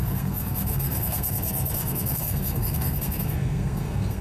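Coloured pencil scratching on paper in many short strokes as a small area is filled in, over a steady low hum.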